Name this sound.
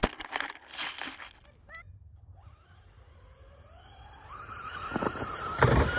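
RC truck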